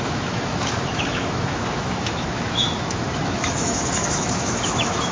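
Water trickling and splashing steadily down a tiered hanging glass water feature, with small birds giving a few short, high chirps and a brief high twitter about three and a half seconds in.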